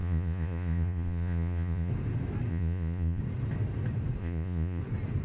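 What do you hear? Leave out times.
Steam-hauled train running along the rails, a steady loud rumble heard on board.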